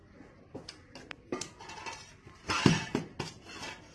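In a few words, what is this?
dishes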